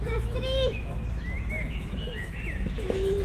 Maribor, Mestni park - playground
whitsunday ambience in Mestni park
(tech: SD702, AT BP4025)